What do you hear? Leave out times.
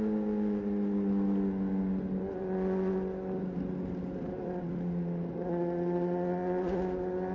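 Honda CBR600RR's inline-four engine running under way through an aftermarket Leo Vince exhaust, heard on board.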